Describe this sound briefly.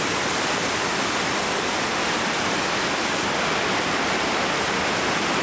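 Whitewater rapid rushing steadily and loudly, the constant churn of a big foaming hole.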